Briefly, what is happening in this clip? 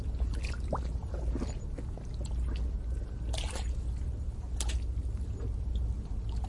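Water bubbling and gurgling at the edge of a lake: irregular small pops and splashes over a low steady rumble.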